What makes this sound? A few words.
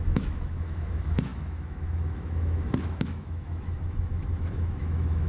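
gunfire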